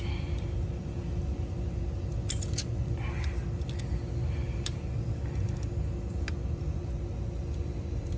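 Steady low rumble with a faint hum, and a few sharp metal clicks of a small Allen key working the bolts of a plastic motorcycle spoiler.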